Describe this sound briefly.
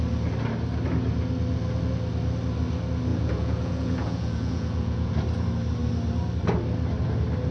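Caterpillar 340D hydraulic excavator's diesel engine running steadily under digging load, with a steady higher hum over it and a few short knocks as the bucket works.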